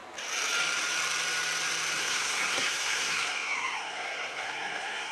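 Hands-free electric can opener running on top of a can as it cuts around the lid: a steady motor whine that starts about half a second in, then drops in pitch and wavers from about three and a half seconds on.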